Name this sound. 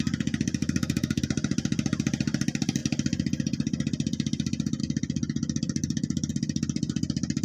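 truck engine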